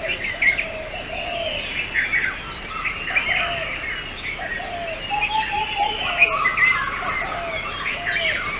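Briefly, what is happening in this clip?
A chorus of many birds chirping and calling at once: dense, overlapping short high notes with lower little trills mixed in, going on without a break.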